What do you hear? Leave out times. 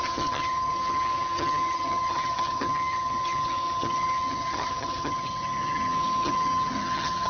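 Printer running continuously as it prints a long run of shipping labels: a steady whine with light ticks.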